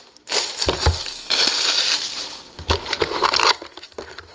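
A cardboard hockey-card box, a 2011-12 Panini Rookie Anthology hobby box, being opened by hand: irregular rustling and scraping of cardboard and wrapping, with a few light knocks as the lid is worked open.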